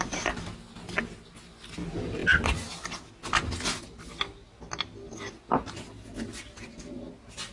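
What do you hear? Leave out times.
Irregular clicks and short scrapes of a white plastic insert being worked and pushed out of a rusty metal roller sleeve from a vintage tape gun.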